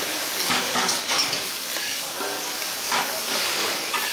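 Steady hiss and sizzle of food cooking, with a few brief knocks and clinks.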